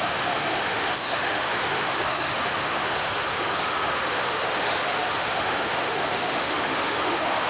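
Steady outdoor background hiss with short high-pitched chirps repeating about once a second, the loudest about a second in.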